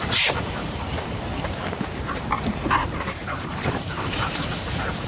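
A dog gives one short, harsh bark about half a second in, followed by a few faint, scattered dog sounds.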